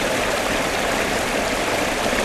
Deguliai, Lithuania, stream
litt;e river streaming through rooths and stones
Utenos rajono savivaldybė, Utenos apskritis, Lietuva